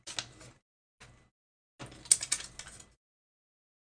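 Paper and plastic craft materials being handled on a tabletop, rustling and crinkling in three short bursts: one at the start, a brief one about a second in, and the loudest and longest from about two to three seconds in.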